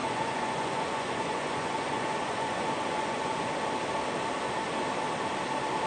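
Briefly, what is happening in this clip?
Server cooling fans running, a steady whooshing hum with a constant high whine in it.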